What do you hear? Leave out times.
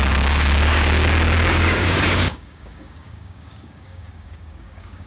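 Loud, steady engine noise of a motor vehicle running close by, with a deep hum under a broad rush.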